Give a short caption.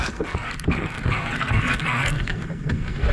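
Small irregular clicks and knocks from a baitcasting rod and reel being twitched and reeled, over a low, even wash of water and wind around a fishing boat.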